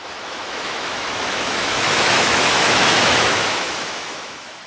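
Surf: waves breaking and washing up a shore, swelling to its loudest about three seconds in and then fading away.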